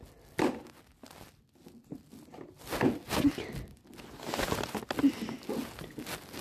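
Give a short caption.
Close rustling and crinkling in irregular bursts, with a few sharp knocks, from things being handled right against the microphone.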